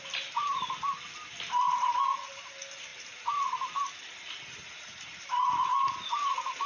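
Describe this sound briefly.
Zebra dove (perkutut) calling.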